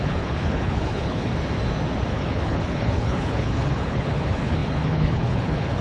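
Steady urban night ambience: a low, even rumble of traffic.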